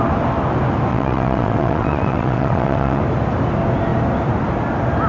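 Calm harbour ambience: a steady low rumble of traffic from a nearby main road with a faint steady hum, and a few faint short bird calls, a couple more of them near the end.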